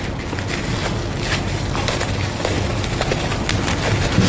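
Plastic bubble wrap crinkling and crackling as it is pulled open by hand, in scattered small irregular clicks.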